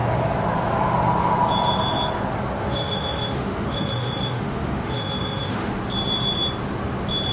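Mobile phone alarm beeping, starting about one and a half seconds in: short groups of rapid high beeps about once a second, over a low steady drone.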